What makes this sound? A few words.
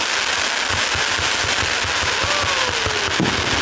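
fireworks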